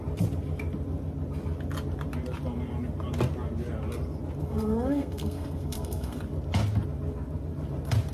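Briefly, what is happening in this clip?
Scattered small clicks and taps from spice shakers being opened and shaken and from ground meat being worked in a frying pan, over a steady low hum.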